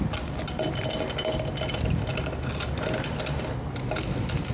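Screwdriver loosening the ground screw in a DF83 coffee grinder's metal base: scattered light clicks and ticks of the tip and metal parts.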